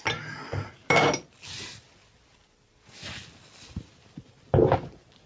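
Steel hand tools clinking and knocking against each other and the aluminium pump housing as a socket wrench and bar are picked up and fitted onto a bolt. There are several separate clinks, the loudest with a brief metallic ring a little over a second in.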